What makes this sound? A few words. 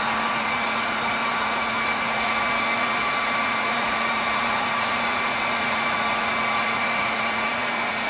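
blower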